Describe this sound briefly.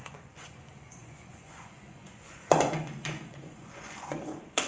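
Metal cooking pot knocking and scraping as thick corn pie mixture is emptied from it into a foil baking tin: a string of separate clicks and knocks.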